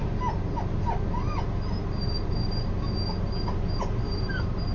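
Beagle–boxer mix dog whimpering: a run of short, falling whines, most of them in the first second and a half.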